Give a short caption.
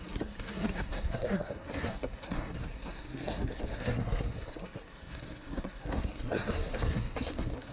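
Mountain bike riding down a dry, leaf-covered dirt trail: tyres rolling and crunching over leaves and dirt, with the frame and drivetrain rattling over bumps in irregular surges.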